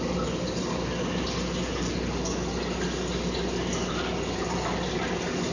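Saltwater reef aquarium's circulating water: a steady trickle and splash with occasional faint drips, over a constant low pump hum.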